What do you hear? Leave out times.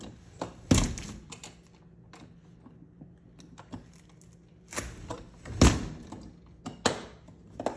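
About half a dozen irregular thumps and knocks.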